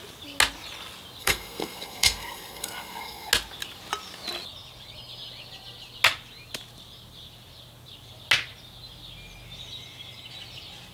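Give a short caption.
Small hatchet chopping a thin branch against a wooden stump.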